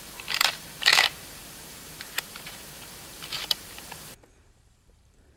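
Semi-automatic shotgun being handled and loaded: a sharp metallic clack right at the start, then a run of smaller clicks as shells are pushed into the magazine tube through the loading port. The sound cuts off abruptly about halfway through.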